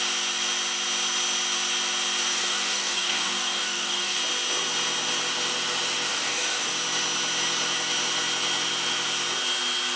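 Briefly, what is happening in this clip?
Three short clicks.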